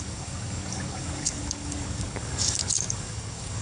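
Small chipped stone flakes clicking lightly against one another and the gravel as a hand picks through them: two clicks about one and a half seconds in and a quick cluster near the three-second mark, over a low steady background rumble.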